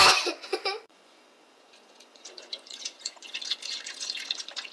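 A loud burst of a child's voice at the very start. Then, from about two and a half seconds in, milk pours in a thin stream from a plastic gallon jug into a measuring cup, trickling and splashing as it fills.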